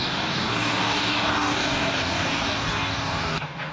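Motor vehicle engine running steadily. The sound cuts off abruptly about three and a half seconds in, leaving quieter background.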